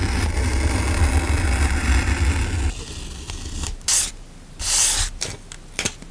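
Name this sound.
craft knife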